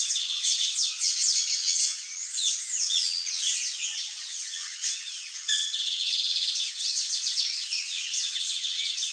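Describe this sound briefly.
Saffron finches singing.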